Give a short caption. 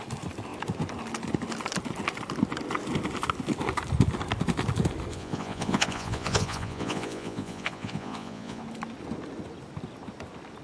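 A horse's hoofbeats at a canter on a soft arena surface.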